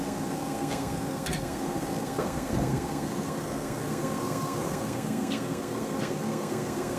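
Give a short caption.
1991 Miyano LE-31 CNC turning center running with a steady hum and hiss, with a handful of short clicks and knocks as its parts catcher tray swings in and out.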